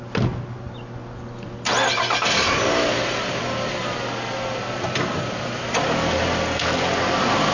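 A car door shuts with a single thump. About two seconds in, the Nissan Altima's engine cranks, catches and settles into a steady idle.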